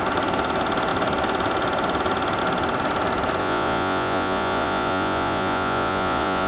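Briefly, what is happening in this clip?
Super 8 film projector running steadily: a constant mechanical whir with several held tones.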